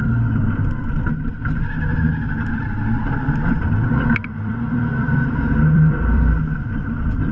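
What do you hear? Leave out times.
Lexus GS300 drift car's 3.0-litre straight-six engine revving up and down repeatedly under hard driving, heard from inside the stripped-out cabin.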